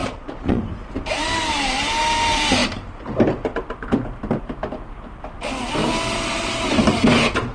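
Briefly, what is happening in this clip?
Cordless drill with an extension bit driving screws into a refrigerator freezer's back panel, in three short runs. Its motor whine rises and falls in pitch during each run. Clicks and knocks of handling come between the runs.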